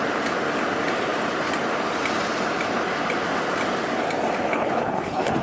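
Class 47 diesel locomotive slowly hauling the Class 52 diesel-hydraulic D1009 past on the rails: steady train noise with a faint, regular ticking about two to three times a second. Brief handling knocks on the microphone near the end.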